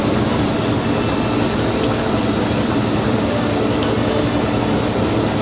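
Propane cooker burner running steadily, an even rushing noise under the pot.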